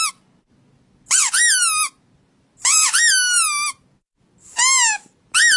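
Five high-pitched squeaks, each rising and then falling in pitch. The last one is drawn out longer and levels off before stopping.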